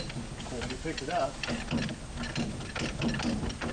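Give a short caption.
Ratchet of a hand-levered come-along hoist clicking as its handle is pumped to drag logs.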